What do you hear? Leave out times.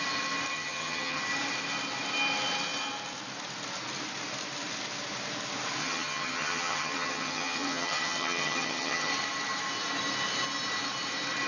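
Flux-cored arc welding on carbon steel plate: the arc crackles and hisses steadily, with a steady machine hum underneath.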